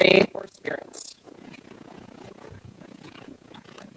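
A brief spoken word at the very start, then faint, scattered low room noise for the rest.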